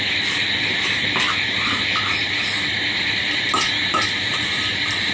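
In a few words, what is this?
bowl tapping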